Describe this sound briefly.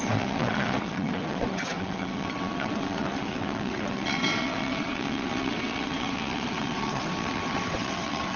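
Hitachi hydraulic excavator's diesel engine running steadily under working load, with a high whine that rises and falls in pitch as the boom and bucket are moved.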